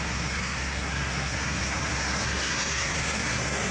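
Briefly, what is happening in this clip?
Diesel engines of loaded sugarcane trucks running as they come through a sharp bend.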